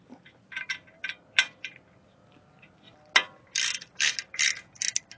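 Hand ratchet with a T30 Torx bit clicking in short runs as the brake rotor's set screw is driven in and snugged down. The clicks come louder and closer together near the end.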